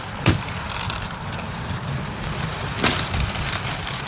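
Dry corn stalks and leaves rustling and crackling as someone pushes and crawls through them, with one sharp snap about half a second in and a softer one near three seconds.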